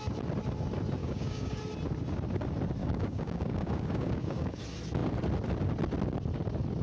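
Passenger train running at speed: steady rumble and rattle of the wheels on the track, with wind rushing over the microphone from the open coach doorway.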